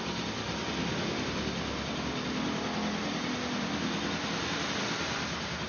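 Motorcycle engine running steadily with a low hum over a wash of noise; the hum grows stronger through the middle. Its oil has been dosed with EGB Safety Engine Lube.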